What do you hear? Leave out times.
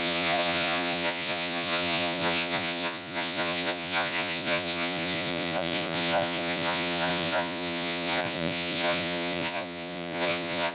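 Food frying in hot oil in a frying pan.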